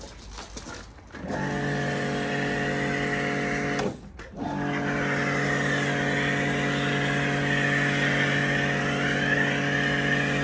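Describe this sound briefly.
Kärcher K4 pressure washer's electric motor and pump running with the hiss of spray from the trigger gun.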